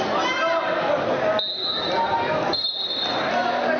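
Crowd in a gym shouting and cheering during a wrestling bout, with two short, steady, high whistle blasts from the referee about halfway through, stopping the action.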